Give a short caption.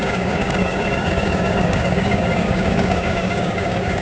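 Traxxas TRX-4 RC crawler's electric motor and geared drivetrain whining steadily as the truck crawls slowly through a culvert pipe, the pitch wavering a little with the throttle.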